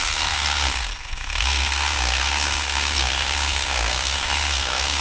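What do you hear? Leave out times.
Milwaukee cordless ratchet driving a reamer down through a guide into a blown-out spark plug hole in the cylinder head, its motor running steadily with a wavering whine.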